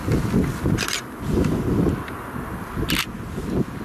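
Wind buffeting the microphone in uneven gusts, with two short sharp clicks about two seconds apart.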